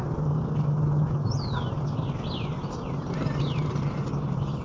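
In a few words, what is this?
trolling motor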